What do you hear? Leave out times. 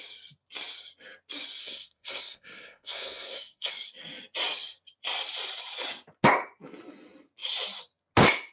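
A man blowing out short, forceful hissing breaths through his teeth, dozens in a row, while lifting dumbbells.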